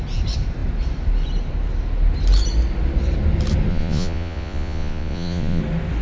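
Short bird chirps scattered over a steady low outdoor rumble, with a faint hum in the middle.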